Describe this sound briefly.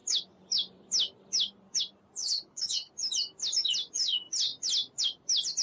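Saffron finch singing.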